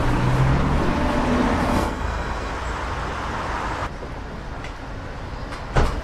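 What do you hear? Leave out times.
Street-market ambience.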